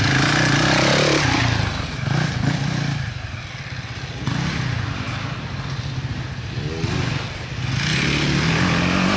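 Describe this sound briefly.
Off-road dirt bike engine revving hard on and off the throttle, its pitch repeatedly rising and falling as it is ridden over uneven ground.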